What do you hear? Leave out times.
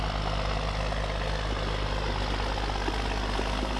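New Holland 8360's 7.5-litre six-cylinder turbocharged diesel running loud under load while pulling a sugar-beet trailer.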